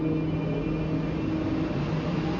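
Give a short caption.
Alstom NS-16 metro train standing at the platform with a steady electrical hum.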